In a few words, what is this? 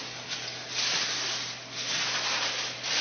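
plastic sheet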